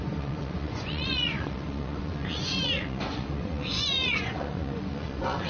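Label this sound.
cat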